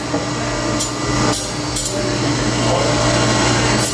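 Electric bench grinder running with a steady hum while a steel knife blade is sharpened against its spinning stone wheel, the blade grinding on the wheel in a few short strokes.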